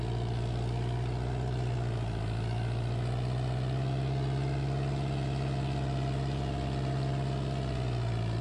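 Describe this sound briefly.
Sonalika DI-750 III tractor's diesel engine working under load as it pulls a disc harrow through soil.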